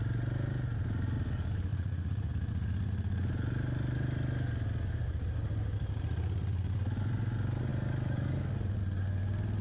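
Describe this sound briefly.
ATV engine running at low trail speed, heard from the machine itself.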